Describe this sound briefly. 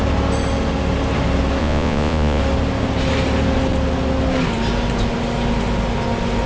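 Volvo B7TL double-decker bus's engine cooling fan making a steady hoover-like whine over the low engine and road rumble, heard inside the bus.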